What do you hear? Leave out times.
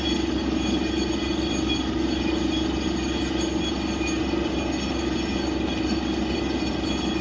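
Borewell drilling rig running steadily, its engine and air compressor droning with a constant tone, while water blown up from the bore splashes out in a spray around the drill head: the borehole has struck water.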